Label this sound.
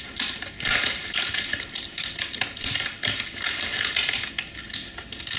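plastic bag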